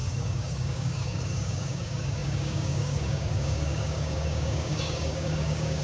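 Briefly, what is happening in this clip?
Steady low rumble of background noise.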